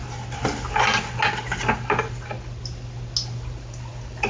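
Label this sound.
plastic bucket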